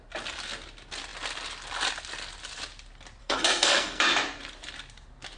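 Small metal parts and hardware clinking and rattling as they are handled, in a string of short clatters that are loudest about three to four seconds in.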